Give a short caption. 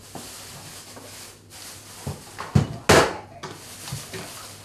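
Kitchen clatter as groceries are put away: hard objects knocked and set down.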